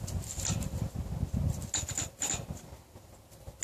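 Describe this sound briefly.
A handful of sharp clicks and taps from metal parts being handled at the base of a steel greenhouse bow.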